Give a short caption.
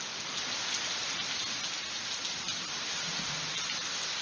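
Heavy rain falling steadily on foliage and surfaces, a dense even hiss, with low rumbles now and then.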